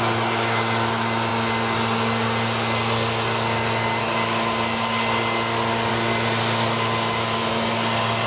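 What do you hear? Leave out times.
Steady mechanical hum made of several even tones, under a constant rush of wind noise across the microphones.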